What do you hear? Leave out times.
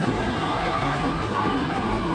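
British Rail Class 153 diesel railcar passing close and pulling away.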